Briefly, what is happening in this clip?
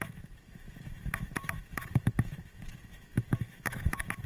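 Mountain bike riding down a rough dirt trail.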